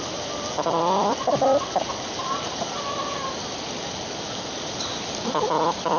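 Domestic hens clucking. There is a short run of calls about a second in and another near the end, with fainter clucks in between.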